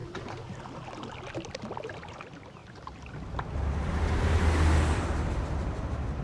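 Sea water washing, with scattered small clicks at first, then a swell building about three and a half seconds in over a low steady hum.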